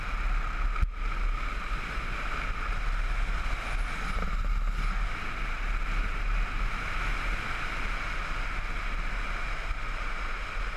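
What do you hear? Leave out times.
Wind buffeting the onboard microphone and wheels rolling on asphalt as a gravity cart descends at speed: a steady rush with a heavy low rumble.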